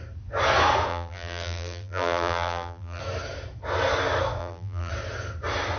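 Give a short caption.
A man breathing hard after burpees.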